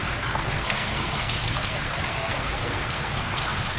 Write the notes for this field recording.
At the top of the Molvange schaft, inside the underground mine. Water is falling in a big tank.